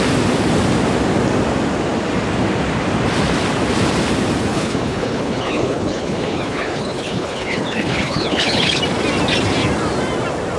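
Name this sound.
wind and surf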